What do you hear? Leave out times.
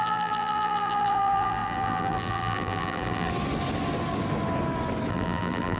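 Fire truck sirens in three short takes. First a siren wail rising and falling as an engine passes.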